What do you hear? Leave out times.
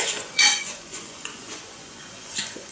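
Crockery handling: soft clicks of a small porcelain plate and bowl.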